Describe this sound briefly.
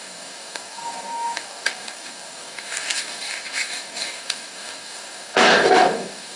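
Light metal clicks and clinks as a steel connecting rod and its bearing cap are handled over the engine block.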